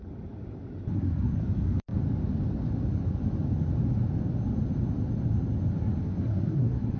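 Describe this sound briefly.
Air France Airbus A380 jet engines giving a loud, steady low rumble.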